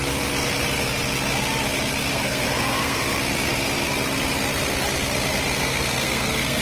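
Two diesel tractors, an Eicher 5660 and a Swaraj 855, running hard under full load as they push against each other with their front wheels lifted: a steady, unbroken engine drone. Crowd noise sits behind it.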